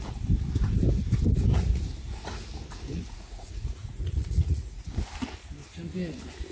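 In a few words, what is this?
horse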